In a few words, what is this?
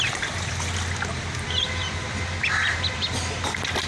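duckling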